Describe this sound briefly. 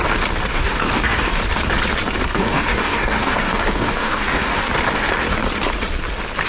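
Mountain bike rattling down a rough, stony track: tyres crunching over loose rock with many quick sharp knocks, over a steady low rumble of wind on the helmet-mounted microphone.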